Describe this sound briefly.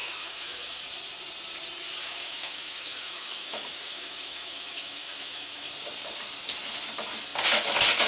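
Steady hiss from a sewer inspection camera's audio as it is pushed and pulled inside a cast iron drain line.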